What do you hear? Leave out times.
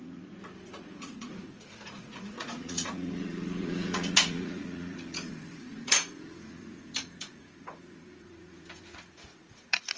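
Metal clinks, clicks and knocks of tools and parts being handled while an opened Brother PR-620 embroidery machine is put back together.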